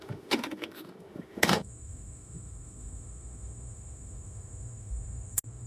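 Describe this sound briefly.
Loose white plastic stair railing rattling and clacking as it is handled and lifted out of its bracket.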